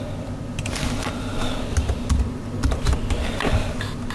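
Computer keyboard being typed on: a handful of separate keystrokes at an uneven pace, typing a short search word.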